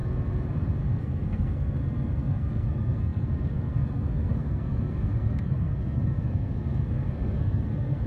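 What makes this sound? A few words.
airliner cabin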